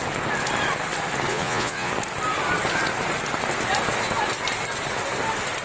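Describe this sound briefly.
Steady rain falling on pavement and roofs, a continuous even hiss and patter.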